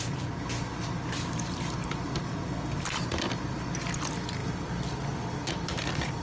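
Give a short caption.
A few sharp knocks and bumps of plastic kitchenware as a washed raw pork ham is handled in a plastic tub and colander, over a steady low hum.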